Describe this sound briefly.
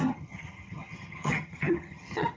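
A horse passing gas while walking: a string of about eight short farts, irregularly spaced.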